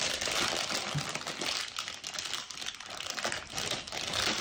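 Crinkly plastic toy packaging rustling and crackling irregularly as it is pulled open by hand.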